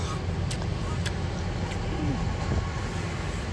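Steady low rumble of an idling vehicle engine, with a few faint clicks.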